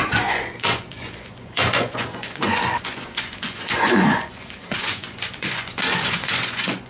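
Coiled copper pipe being handled on a bamboo floor mat: irregular light knocks, clinks and scrapes as the loops bump and drag against each other and the mat, the sharpest knocks about a half and one and a half seconds in, with a brief falling scrape about three and a half seconds in.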